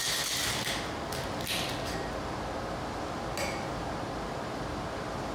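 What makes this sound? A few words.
cocktail shaker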